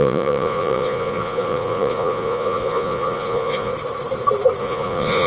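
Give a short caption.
Scuba diver breathing through a regulator underwater.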